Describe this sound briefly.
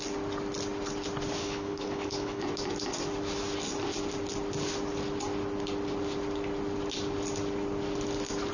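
Thin plastic sheet crackling and clicking irregularly as it is flexed and peeled back from a dried piped icing outline, over a steady low hum.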